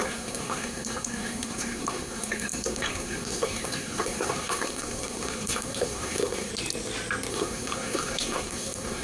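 Thin stream of water from a kitchen faucet falling into a stainless steel sink, a steady trickle broken by many sharp, irregular drip-like ticks and splashes.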